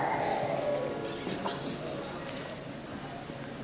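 A person's voice holding a long note that falls in pitch, fading over the first second and a half, followed by a few light taps and clinks.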